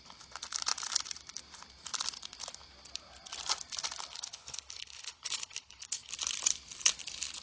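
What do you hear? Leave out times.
Hands handling a plastic airsoft rifle and its parts on a desk: sharp plastic clicks and knocks.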